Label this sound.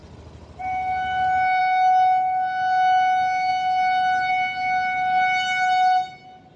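train horn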